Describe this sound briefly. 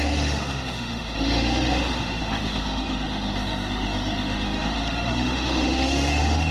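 CAT D6R XL bulldozer's diesel engine working under load as the dozer pushes earth.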